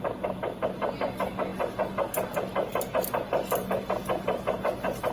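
Rapid, even pulsing of a small rodent's heartbeat, about five or six beats a second, over a steady hum. This is typical of a Doppler blood-flow monitor tracking the anesthetized hamster's pulse.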